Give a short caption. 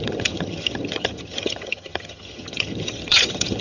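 Undergrowth, brambles and dry leaves rustling and crackling as someone pushes through thick brush on foot.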